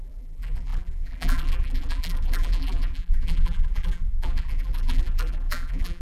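Typing on a computer keyboard: a quick, uneven run of key clicks that starts about half a second in, over a low steady hum.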